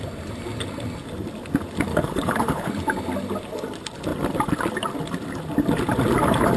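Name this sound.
scuba bubbles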